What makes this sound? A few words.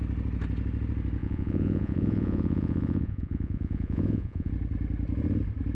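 motorcycle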